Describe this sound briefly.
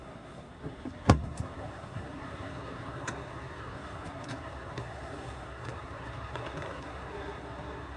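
Scania R580's V8 diesel idling steadily.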